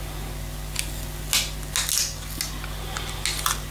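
Scattered light clicks and crinkles of a paper nail sculpting form being handled, over a steady low hum.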